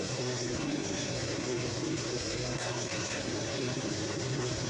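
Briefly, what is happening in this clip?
Small drum coffee roaster running, with beans tumbling in the rotating drum as a steady rush over a pulsing rumble, during roasting of the beans.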